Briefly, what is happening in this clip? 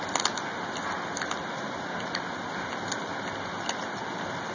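A cat chewing a whole mouse: irregular sharp crunches and clicks in scattered clusters, over a faint steady hiss.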